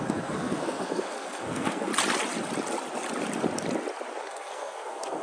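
Shallow water lapping and washing over pebbles at the shoreline, with wind buffeting the microphone; a brief louder rush of water about two seconds in.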